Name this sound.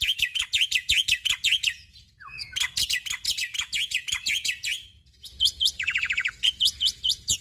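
starling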